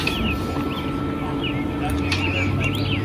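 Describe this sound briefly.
Small birds chirping over and over in the background, short quick notes throughout.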